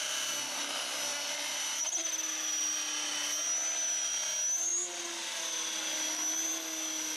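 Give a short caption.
Align T-Rex 550 electric radio-controlled helicopter running, a high-pitched motor and gear whine over the rotor noise.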